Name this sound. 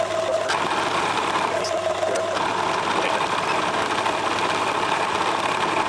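metal lathe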